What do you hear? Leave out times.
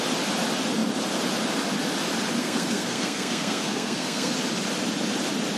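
Sea surf breaking in rows just offshore and washing up a sandy beach: a steady, unbroken rush of water.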